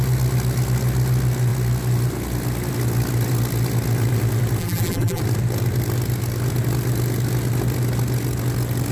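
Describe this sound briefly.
Avro Lancaster's Packard-built Merlin V-12 piston engines idling on the ground, a steady low drone.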